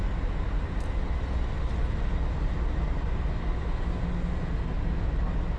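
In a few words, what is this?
diesel locomotive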